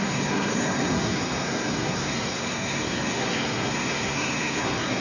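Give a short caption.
JCB Loadall telehandler running as it holds and positions its raised telescopic boom: a steady mechanical noise with faint, thin high whines.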